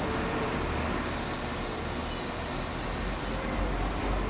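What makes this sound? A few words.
train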